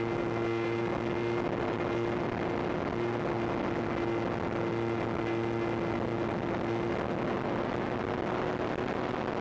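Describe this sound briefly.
Electric motor and pusher propeller of a HobbyKing Bixler RC plane running steadily in flight, a constant droning whine heard through its onboard camera, with wind rushing past the plane.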